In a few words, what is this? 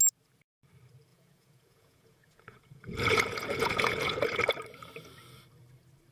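scuba regulator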